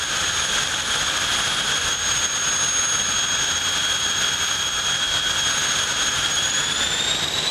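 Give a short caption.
Jet dragster's turbine engine running with a loud, steady high-pitched whine.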